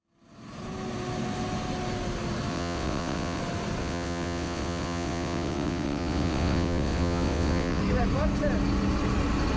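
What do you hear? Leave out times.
A John Deere tractor's diesel engine running steadily.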